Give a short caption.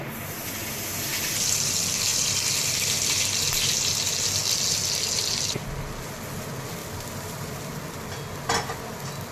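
Butter sizzling on a hot tawa (flat griddle).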